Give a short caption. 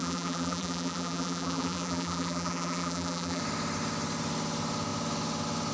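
Boat engine running steadily: a constant, unchanging drone with a steady hum.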